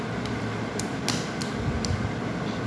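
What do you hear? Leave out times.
Steady hiss of a gas stove burner heating an aluminium kadai, with irregular small crackles and ticks from the pan.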